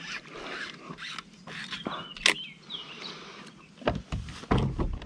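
Scattered light clicks and rustles of a fishing rod and line being handled as a small bass is lifted from the water into a kayak, with low bumps against the kayak from about three and a half seconds in.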